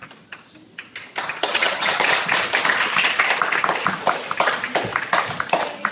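A few people clapping by hand. It starts with a handful of separate claps and becomes a steady, dense clapping about one and a half seconds in.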